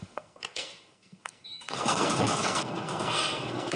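Two sharp clicks of a wall-mounted switch, then a louder steady noise from about two seconds in.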